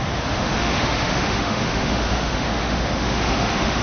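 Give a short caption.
Steady rush of sea water and wind, with wind buffeting the microphone.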